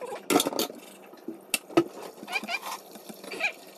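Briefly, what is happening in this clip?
A kitchen knife slicing through cooked sausages, the blade knocking irregularly on a wooden cutting board.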